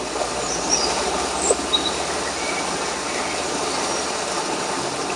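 Steady running water, with a few faint high bird chirps over it and two short sharp clicks about one and a half seconds in.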